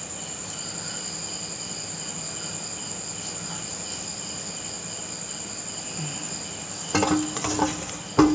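Steady high-pitched insect trilling, like crickets, with a quick pulsing underneath. Near the end a few sharp knocks on the wooden tabletop as the folded banknote hearts are set down.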